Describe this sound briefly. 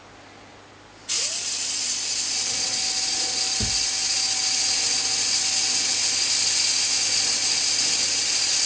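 Small electric motor of a model locomotive running on a bench power supply after a couple of brief clicks.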